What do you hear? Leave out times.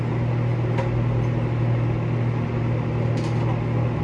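A steady low hum in the room.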